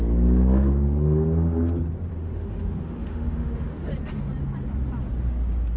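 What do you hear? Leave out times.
Busy city street traffic.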